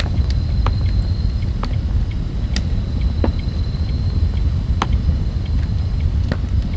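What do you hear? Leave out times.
Campfire crackling, with irregular sharp pops over a steady low rumble.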